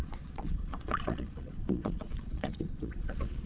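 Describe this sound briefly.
Scattered light knocks and water noises of a gill net being hauled and fish picked out of it.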